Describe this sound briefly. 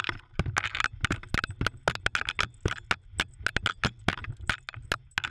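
Crushed rock crunching and scraping under a terrier's paws and against the dog-worn action camera, a dense run of cracks, clicks and low thuds.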